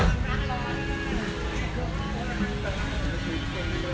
Soundscapes > Urban
Street Ambience, Chinatown, Bangkok, Thailand (Feb 22, 2019)
Field recording of lively street sounds in Chinatown, Bangkok, Thailand, captured on February 22, 2019. Includes traffic noise, vendors, and the characteristic energy of the neighborhood.